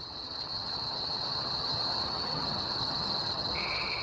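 Steady high-pitched insect chirring over a soft hiss that swells and fades, with a short steady tone near the end.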